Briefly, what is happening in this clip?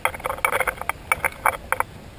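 Handling noise from a wide-angle action camera's housing.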